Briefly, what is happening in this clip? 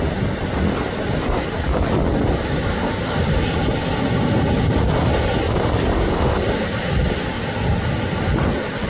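Rough sea surf breaking and washing against a rocky shore, with strong gusty wind buffeting the microphone in a low rumble that swells and falls.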